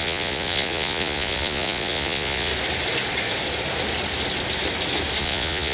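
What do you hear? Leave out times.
Heavy rain falling steadily.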